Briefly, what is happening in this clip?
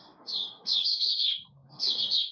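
A caged white-eye singing.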